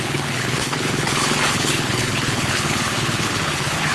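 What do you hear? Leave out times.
Steady hiss of light rain falling on the yard, with a low steady hum underneath.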